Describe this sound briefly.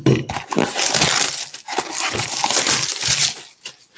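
Cardboard trading-card mega box being opened and its foil-wrapped card packs pulled out and handled, a dense crackling rustle of cardboard and foil wrappers.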